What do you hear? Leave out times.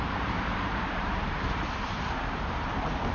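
Steady city street traffic: cars driving by on a wet road.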